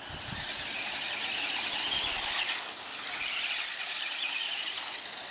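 Radio-controlled cars driving on a dirt track, their motors giving a steady high-pitched whine that dips briefly about three seconds in.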